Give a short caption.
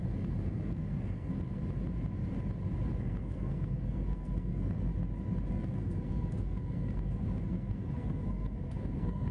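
Cabin noise of an Airbus A320 airliner in flight, heard from a seat behind the wing: a loud, steady rumble of the jet engines and airflow. A faint whine rides on top and slowly drops a little in pitch while the aircraft descends towards landing.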